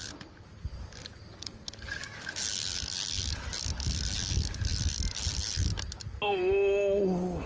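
Spinning reel being cranked to reel in a hooked catfish, its gears and line working against the fish. About six seconds in, a drawn-out wavering tone cuts across for about a second.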